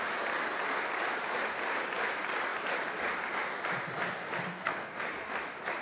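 Audience applauding: a dense, even clapping that thins into more separate claps near the end.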